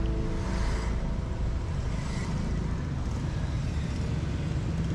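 City road traffic: cars and other motor vehicles running past, a steady low rumble with tyre hiss that swells as vehicles go by.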